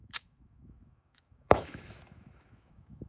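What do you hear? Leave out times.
A few sharp clicks and one loud clack of the pistol being handled.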